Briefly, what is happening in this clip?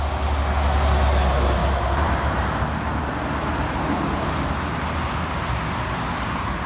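Road traffic moving through an intersection: cars and heavy diesel trucks driving by under a steady low engine hum.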